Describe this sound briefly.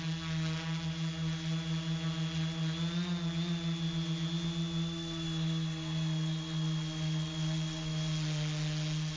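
Quadcopter drone's propellers and motors humming steadily, the pitch wavering a little as the drone manoeuvres.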